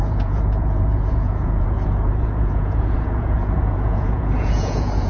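Steady low hum inside a parked car's cabin, with a brief rustle near the end.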